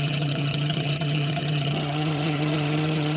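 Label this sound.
pulse jet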